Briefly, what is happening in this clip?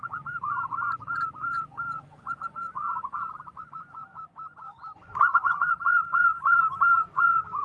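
Zebra dove (perkutut) cooing: runs of rapid, trilled coos, repeated phrase after phrase with short pauses between them.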